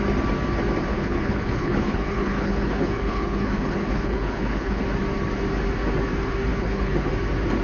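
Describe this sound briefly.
Tobu Skytree Line electric train running, heard from inside its cab: a steady rumble of wheels on rail with a constant low hum over it.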